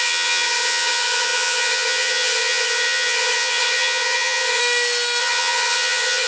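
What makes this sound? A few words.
power tool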